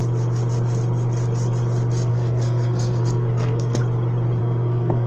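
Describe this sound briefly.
Manual toothbrush scrubbing teeth in quick rhythmic strokes that come and go in spells, over a loud steady low hum.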